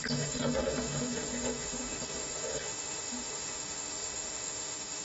fountain, water, Auvergne, Puy-de-dôme, night, insects
Saint-Pierre-la-Bourlhonne, France, 17 August